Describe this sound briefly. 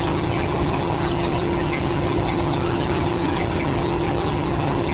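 Aquarium water bubbling and trickling from air-driven bubble curtains, with many tiny bubble pops, over a steady low hum.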